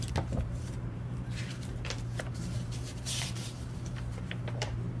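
Paper pages of a picture book being opened and turned by hand: a handful of short rustles and crisp page flicks, one longer rustle about three seconds in, over a steady low hum.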